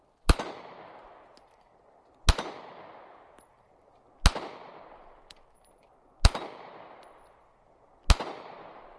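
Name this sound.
pistol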